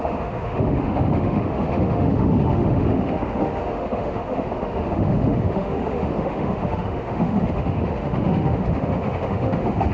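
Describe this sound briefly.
Coaches of a steam-hauled narrow-gauge train running along the track, a steady rumble of wheels on rail with clickety-clack over the rail joints, heard through an open carriage window.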